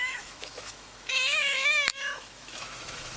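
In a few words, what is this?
cat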